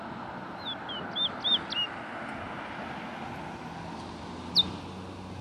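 Caged black songbird singing: a quick run of five short whistled notes about a second in, then one sharp falling note near the end, over a steady hum of road traffic.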